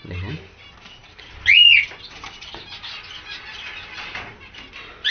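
Cockatiel calling twice, about three and a half seconds apart; each call is a short, loud screech that rises and falls. Rustling and wing-flutter noise follows the second call near the end.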